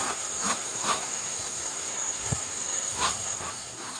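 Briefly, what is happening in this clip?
Coconut being grated by hand on a kukuran, a serrated iron blade fixed to a wooden seat.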